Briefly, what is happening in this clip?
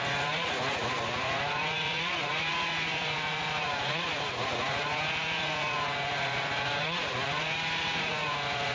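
Engine of a homemade circular-saw rig running under load.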